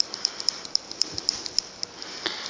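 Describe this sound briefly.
Crunching and rustling of footsteps in snow and straw.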